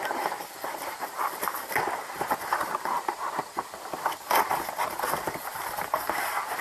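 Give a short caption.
Brown packing paper and cardboard rustling and crinkling as packaging is pulled out of a box, with a few sharper snaps and knocks of cardboard.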